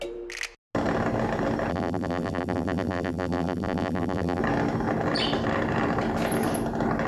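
Stainless steel pot with a towel-wrapped lid on a gas burner, making a steady, rapid rattling chatter from about half a second in as the cake batter inside heats. This sound is the cue to turn the heat down and keep the lid shut.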